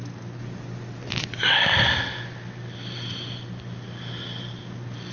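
A person breathing close to the microphone, with a loud breath about two seconds in just after a small click, then fainter breaths over a steady low hum.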